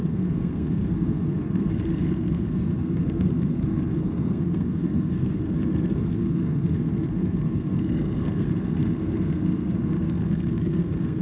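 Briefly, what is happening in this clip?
Cabin noise of a Boeing 737-800 climbing after takeoff: its CFM56-7B turbofan engines and the airflow make a steady low rumble.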